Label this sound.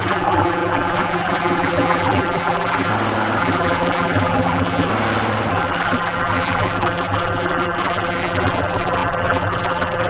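helicopter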